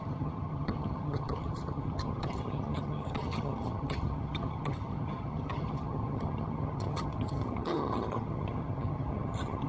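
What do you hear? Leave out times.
A basketball being dribbled.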